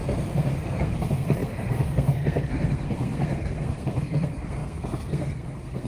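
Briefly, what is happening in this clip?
EH500 electric freight locomotive hauling a long train of Koki 100-series container wagons past at close range.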